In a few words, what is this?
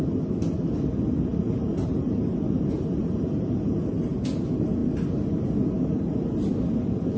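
anvil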